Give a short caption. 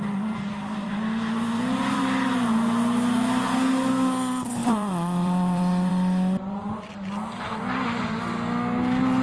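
Honda Civic rally cars' four-cylinder engines revving hard on a snowy stage, in several passes joined by cuts.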